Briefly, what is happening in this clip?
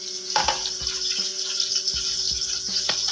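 Straw mushrooms sizzling in a steel wok over a gas burner.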